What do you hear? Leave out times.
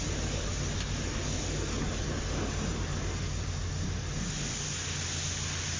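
Heavy engine running steadily.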